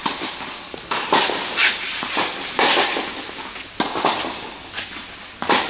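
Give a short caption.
Tennis balls struck by racquets and bouncing on a hard court during a rally.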